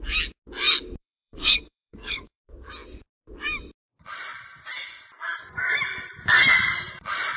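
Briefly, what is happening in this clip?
Grey heron calls.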